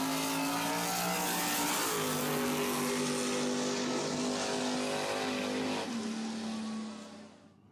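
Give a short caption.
Drag racing car engine at full throttle, very loud, its pitch stepping several times as it runs down the strip.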